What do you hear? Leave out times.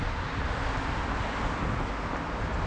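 A runner's footsteps in running shoes on city pavement.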